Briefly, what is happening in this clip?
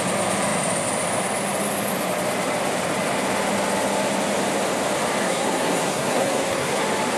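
Case IH Axial-Flow combine harvesting corn, its engine and threshing machinery running in a loud, steady drone.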